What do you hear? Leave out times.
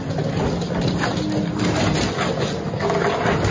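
A litter of young puppies making soft, low whimpers and grunts, with paws scuffling on the floor.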